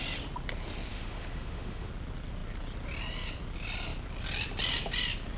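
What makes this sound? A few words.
bird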